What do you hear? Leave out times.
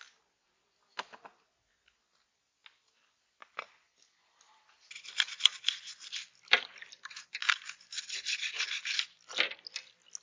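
A toothbrush scrubbing the plastic body and chassis of a toy model car in soapy water, in repeated runs of strokes with short pauses and a few dull knocks of the part being handled. A few faint clicks of a small metal tool on the plastic come first.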